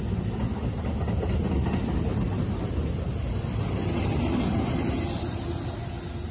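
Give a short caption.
NJ Transit bilevel commuter coaches rolling past along the platform, their rumble fading away.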